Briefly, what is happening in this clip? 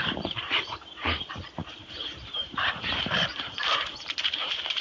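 The hooves of a lamb and the paws of border collies clicking and scuffing on a wet, gritty tarmac driveway as they run about in play, many short irregular steps.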